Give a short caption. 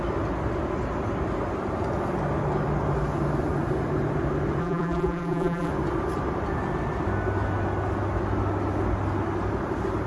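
Boeing 777-300ER cabin noise in cruise flight: a steady, even rush of airflow and engine noise, with a single click late on.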